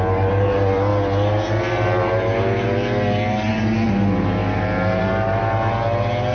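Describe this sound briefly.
MotoGP racing motorcycles' four-cylinder engines heard from trackside, several bikes' overlapping engine notes rising in pitch as they accelerate out of a corner, over a steady low hum.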